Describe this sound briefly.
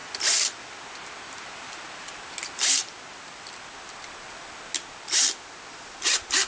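Cordless drill's chuck being turned by hand to fit a bit.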